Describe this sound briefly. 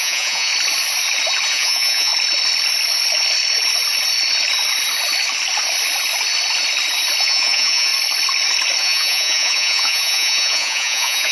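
Stream water flowing steadily.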